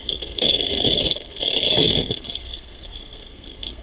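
Plastic zip-top bag crinkling as it is handled and opened, for about a second and a half starting about half a second in, then quieter rustling.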